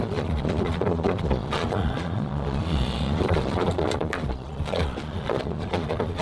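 Irregular small clicks and knocks of a hand tool working plastic fender-liner clips loose at a car's front wheel arch, over a steady low rumble.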